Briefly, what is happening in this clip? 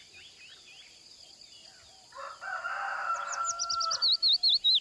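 Songbirds chirping, with fast chattering trills and high falling notes, and a rooster crowing several times.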